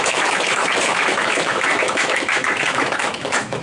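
A small audience applauding, many hands clapping together.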